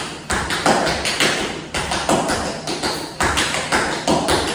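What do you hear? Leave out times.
Tap shoes striking a hard floor in quick rhythmic clusters of sharp clicks: a dancer performing the single time step (shuffle, hop, spring, tap, step, step) over and over.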